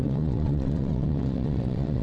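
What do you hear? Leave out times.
Road and engine noise inside a car moving at highway speed.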